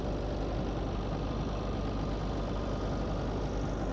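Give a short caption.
Deutz-Fahr tractor engine running steadily. It is first heard as a low hum from inside the cab.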